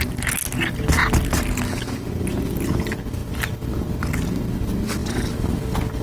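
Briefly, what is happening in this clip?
Domestic cat purring right at the microphone, a steady low rumble.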